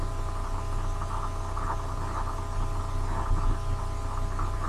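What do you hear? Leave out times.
Steady electrical hum: several faint constant tones over a low fluttering rumble.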